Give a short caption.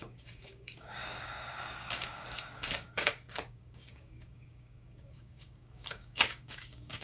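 A deck of tarot cards shuffled by hand.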